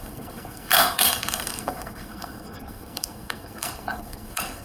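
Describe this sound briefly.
Small flat-blade screwdriver prying at the plastic clips of a Panasonic WEG15929 universal outlet housing.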